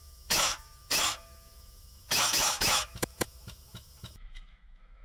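Airsoft gun firing sharp single pops: two about half a second apart, then a quick run of three, then two fainter clicks. A steady high hiss runs under the shots and cuts off near the end.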